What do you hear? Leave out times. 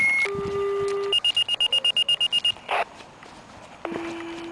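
Minitor V fire pager sounding two-tone sequential dispatch tones: pairs of long steady tones at different pitches, one high and one low.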